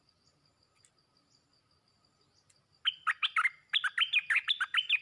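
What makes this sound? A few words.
songbird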